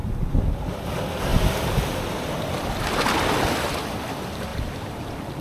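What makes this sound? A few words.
surf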